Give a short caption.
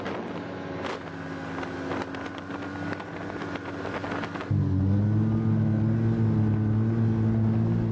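Snowmobile engine running steadily under way.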